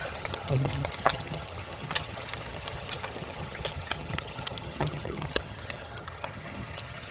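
Small fish deep-frying in bubbling oil in a pan over a wood fire: a steady sizzle with frequent sharp, irregular crackles and pops.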